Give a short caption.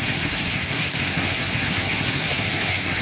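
Sawmill's engine running steadily at a constant speed, an even mechanical drone that holds the same pitch throughout.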